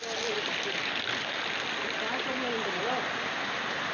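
Steady rushing hiss of water, even and unbroken, with faint voices underneath.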